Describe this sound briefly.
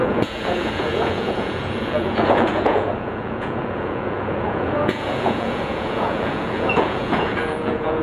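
Cabin noise inside a moving Caio Mondego LA articulated bus on a Volvo B9 Salf chassis.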